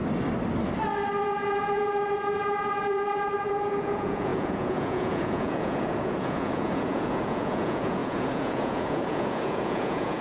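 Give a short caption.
Vintage R33/R36 subway train running express through a station and sounding its horn.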